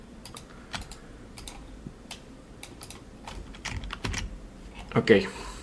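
Computer keyboard typing: scattered, irregular keystrokes and clicks.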